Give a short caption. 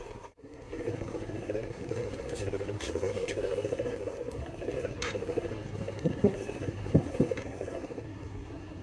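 Hammer tapping in quick runs on a used HSS lathe-tool bit, driven like a chisel down the bore of a metal tube clamped in a bench vise to cut a rifling groove.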